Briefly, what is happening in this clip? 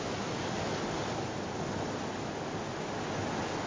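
Ocean surf breaking and washing in among shoreline rocks: a steady, loud rush of water.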